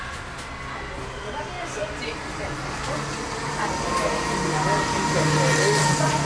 Sound effects > Human sounds and actions
MALLORCA BARRIO 07
Recorded around a mixed-use neighbourhood of Palma in the early evening. 4 lanes of traffic including busses driving by, the banging of flower market being dismantled can be heard sometimes. People talking etc. Recorded with a Zoom H6, compressed slightly
mallorca, background, foley, town